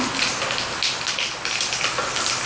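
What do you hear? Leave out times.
Beef slices sizzling on the frying plate of an electric steamboat grill: a steady hiss dotted with many small crackling pops.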